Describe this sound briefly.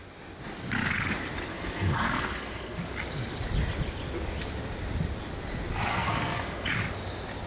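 Horses blowing and snorting hard after running, heard as short loud bursts of breath.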